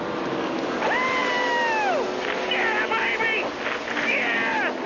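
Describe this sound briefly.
NASCAR Cup stock cars' V8 engines running on track, their pitch rising and falling through gear changes and passes.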